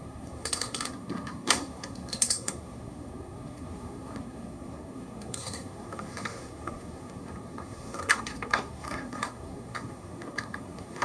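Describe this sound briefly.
Ratchet wrench clicking in short runs while the bolts on the wheelchair battery terminals are tightened down, with scattered single clicks from handling the tool and parts.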